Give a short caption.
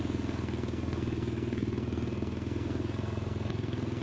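Cold 2019 Yamaha TT-R 110's single-cylinder four-stroke, fitted with an FMF PowerCore 4 exhaust, idling high and even on choke.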